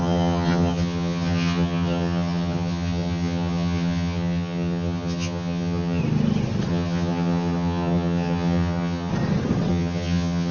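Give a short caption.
Outdoor ambience under trees.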